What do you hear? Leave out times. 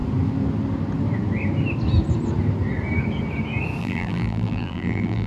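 A few birds chirping in short bursts over a steady low outdoor rumble of wind and distant traffic.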